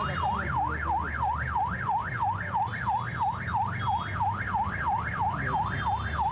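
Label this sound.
siren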